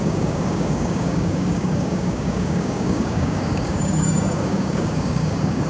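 Steady outdoor background noise, an even low rumble with hiss, and a brief thin high whistle about four seconds in.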